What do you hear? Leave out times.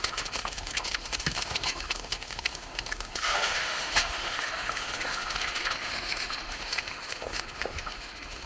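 Eggs frying in hot oil in a black iron frying pan on a portable gas stove: a steady sizzle full of small spitting crackles.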